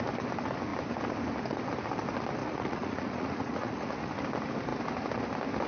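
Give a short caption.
Rain falling steadily on a tent, a dense hiss dotted with many separate drop hits.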